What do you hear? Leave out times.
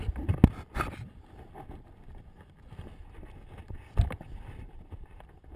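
Enduro dirt bike being worked down a steep rocky slope: irregular knocks, scrapes and crunching of stones and brush.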